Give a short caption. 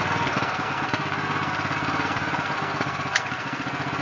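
Briggs & Stratton Intek 20 hp lawn tractor engine running.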